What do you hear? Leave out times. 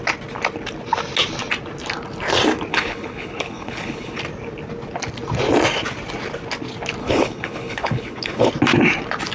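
Close-miked eating: two people eating spoonfuls of dahi vada, soft lentil dumplings in yogurt, with wet chewing and mouth smacks and spoons clicking and scraping on plates.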